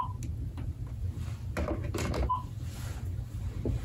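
Cordless phone handset giving two short beeps about two seconds apart, with a few sharp clicks and knocks between them as the handset is set down into its charging base.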